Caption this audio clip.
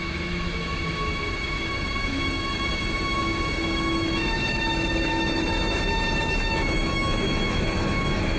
Electric Train Pulls Up
A Deutsche Bahn DB electric RE (regional) train pulling up at a station (Gesundbrunnen, Berlin).
Recording binaurally using Primo EM258s into a Sony PCM A10.